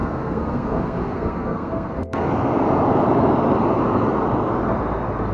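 Traffic and riding noise from a bicycle in city traffic: wind on the camera microphone and a city bus running close alongside. There is a brief dropout about halfway through, after which it is louder.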